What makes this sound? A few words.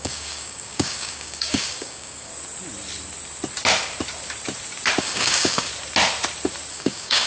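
knocking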